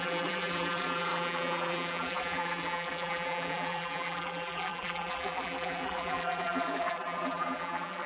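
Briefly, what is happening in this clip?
Compound-turbocharged Cummins diesel in a Dodge Ram Mega Cab making a chassis dyno pull.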